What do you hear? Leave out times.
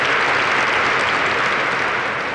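A large audience applauding.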